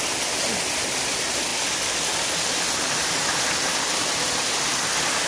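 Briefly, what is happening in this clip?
Mountain stream rushing and splashing over rocks in small cascades: a steady, even rush of water.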